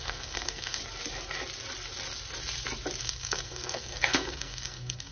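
Oil sizzling steadily under a noodle-and-egg patty frying in a flat nonstick pan. A spatula scrapes and taps against the pan a few times as it is slid under the patty to turn it, with the sharpest knocks near the end.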